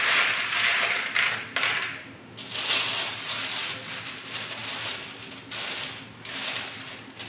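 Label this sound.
aluminium foil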